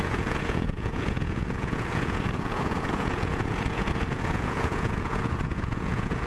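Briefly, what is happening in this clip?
Suzuki V-Strom SX 250 motorcycle riding at steady speed on the highway: its single-cylinder engine runs under a constant rush of wind noise.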